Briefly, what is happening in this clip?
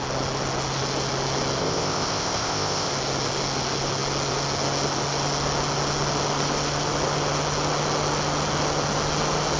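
Motorcycle engine running at a steady cruise under wind noise, its note creeping slowly higher.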